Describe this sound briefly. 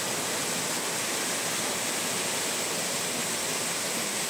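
Steady, loud rush of water, like heavy rain or a torrent.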